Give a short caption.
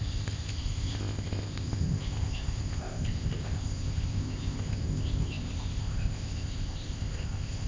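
Forest ambience: insects buzzing in steady high tones over a steady low rumble, with a few faint clicks.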